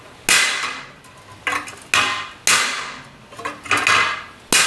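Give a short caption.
A hand hammer striking sheet steel on an anvil, each blow ringing with a short metallic tail, forming a rounded corner in a patch panel.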